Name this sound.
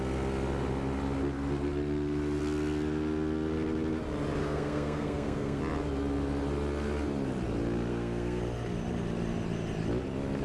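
motorcycle engine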